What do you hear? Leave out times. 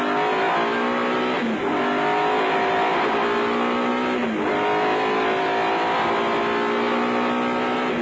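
Nissan Hardbody off-road race truck's engine heard from inside the cab, accelerating hard and climbing up through the gears.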